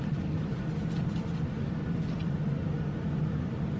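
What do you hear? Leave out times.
Steady low mechanical hum and rumble, with a few faint ticks as grated cheese is shaken from a plastic shaker into a bowl.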